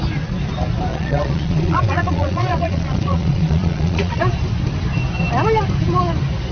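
Busy street-stall ambience: a steady low rumble under background voices, with a couple of sharp clicks, one about four seconds in.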